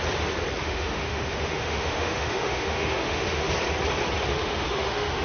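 Steady low rumble and hiss of harbour ambience, with wind buffeting the microphone.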